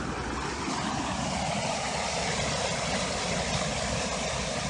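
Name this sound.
waterfall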